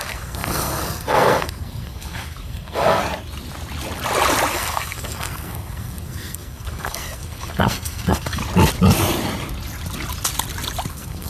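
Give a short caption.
Water buffalo lowing.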